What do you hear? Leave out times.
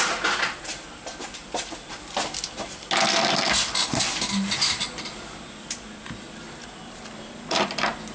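Plastic spring clamps being handled and clipped onto the edges of a smartphone to hold its freshly glued display and back cover while the glue sets: scattered light clicks and knocks.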